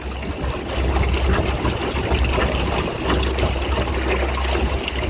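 Small boat under way: water rushing and splashing along the hull, over a steady low rumble.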